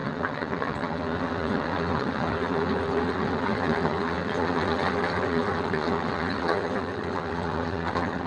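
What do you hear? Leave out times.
Tata Hitachi ZAXIS 220 excavator's diesel engine running under load with a steady hydraulic whine that comes and goes, while rock clatters and knocks against the steel bucket and the dump truck's bed several times.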